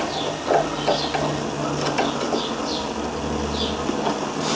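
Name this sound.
test leads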